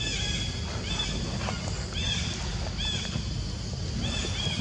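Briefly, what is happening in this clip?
Animal calls.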